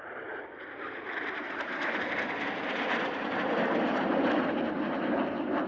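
A formation of three NF-5 jet fighters with twin J85 turbojets passing overhead. The jet noise rises sharply, swells to its loudest a little past the middle, and starts to fade near the end.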